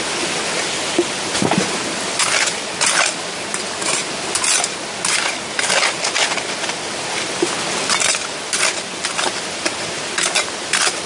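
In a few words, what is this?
hoe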